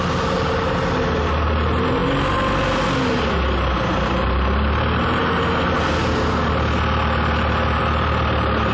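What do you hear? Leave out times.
Hangzhou (Hangcha) forklift engine running steadily while the truck carries a loaded steel rack.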